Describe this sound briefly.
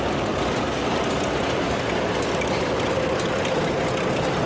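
Vintage farm tractor engines running at low speed as the tractors drive past one after another.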